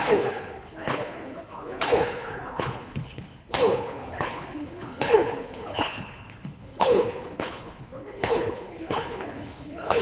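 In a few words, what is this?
badminton racket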